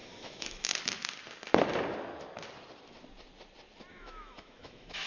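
Consumer fireworks going off: a quick cluster of crackles about a second in, then one sharp bang just before two seconds in that echoes away. Near the end a steady hiss starts, like a firework fountain burning.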